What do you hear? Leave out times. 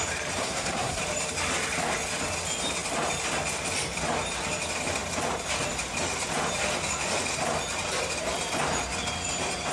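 Metal lathe running while it turns a steel rotor shaft.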